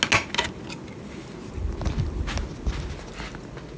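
Handling noise: a few sharp clicks in the first half-second, one of them loud, then faint low bumps and rustling as things are picked up and carried.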